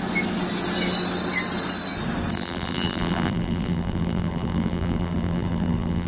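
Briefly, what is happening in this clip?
A Metrolink bilevel commuter train rolling past at close range, its wheels squealing with thin high tones over the rumble.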